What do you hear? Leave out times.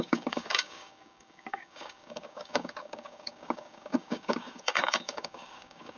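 Light metallic clicks and clinks of small carburetor parts and hand tools being handled during disassembly.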